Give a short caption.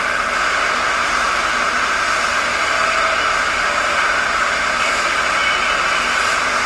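Steady rush of water pouring over a FlowRider surf-wave machine, its pumped sheet of water running continuously up the ride surface.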